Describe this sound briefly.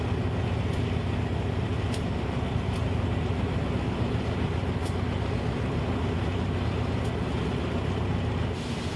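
GE-A class diesel-electric locomotive idling with a steady low engine rumble.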